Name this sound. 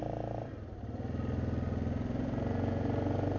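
ATV engine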